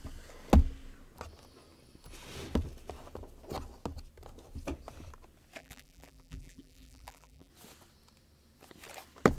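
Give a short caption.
Trading cards and their packaging handled on a table.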